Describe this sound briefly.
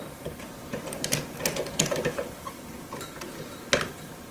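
Irregular small clicks and taps from a screwdriver driving small screws into the metal jaws of a PanaVise 350 vise, mixed with the knock of the metal jaw parts being handled.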